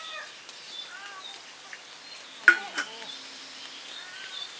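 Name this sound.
rooster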